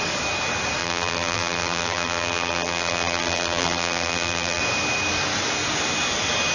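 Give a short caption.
Rubber hose extrusion line running: a steady machine noise with a constant high whine.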